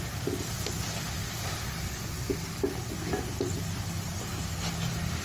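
Potato fries sizzling steadily as they deep-fry in hot oil in a wok, nearly done and crisp, over a low steady hum. A few light clinks and scrapes come from a wire-mesh spider strainer lifting the fries, with the sharpest knock about two and a half seconds in.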